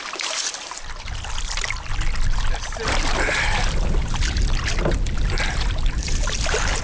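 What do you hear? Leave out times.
Canoe on choppy, wind-blown water: wind rumbling on the microphone and waves splashing against the hull.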